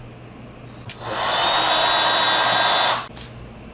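A small electric tool runs steadily for about two seconds, starting about a second in and stopping suddenly: a loud, even hiss with a thin whine in it.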